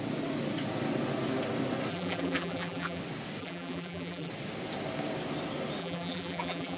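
Steady outdoor background noise with a low hum, with a few faint, brief high chirps and light clicks.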